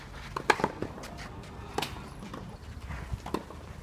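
Tennis ball being struck and bouncing on a clay court: several sharp thocks, about a second apart.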